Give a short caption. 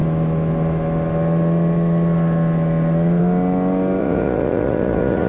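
Mikatsu 9.9 hp outboard motor running steadily while the boat is under way.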